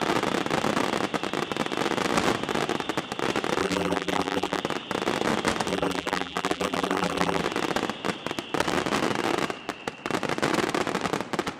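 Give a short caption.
Aerial fireworks shells exploding in a dense, rapid barrage, the bangs running into one another without a break.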